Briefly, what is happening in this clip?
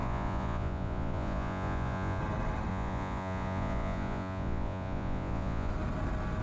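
1991 Suzuki RGV250 VJ22's two-stroke V-twin on Arrow exhausts, pulling through the gears on the road: the pitch climbs in each gear and drops at each of several gear changes, under steady wind rush. The engine is held below about 7,000 revs because it is being run in after a rebuild.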